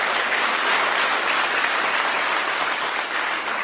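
An audience applauding: dense, steady clapping from many hands, which begins to thin out near the end.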